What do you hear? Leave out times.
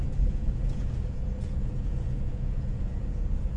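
Steady low rumble of a moving coach heard from inside the cabin: engine and road noise.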